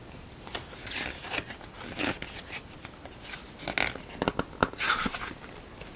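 Pages of a photobook being turned and bent by hand: soft paper rustles and swishes with a few crisp page flicks, the loudest about four and a half seconds in.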